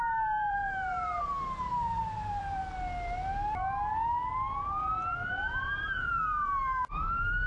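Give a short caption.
Emergency vehicle sirens wailing in slow rising and falling sweeps, two or three sounding at once at times, over a low engine rumble. The sound breaks off sharply and picks up again a few times.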